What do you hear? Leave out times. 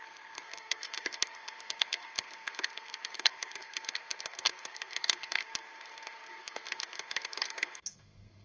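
Handled rolling pin rolling out pizza dough on a stone countertop: a quick, irregular run of light clicks and rattles as the pin and its handles turn.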